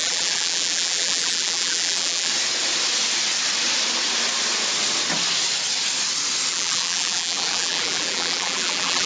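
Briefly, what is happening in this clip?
Shelled corn pouring in a heavy stream from a wagon chute into a grain auger's hopper, a steady, loud hiss of rushing kernels.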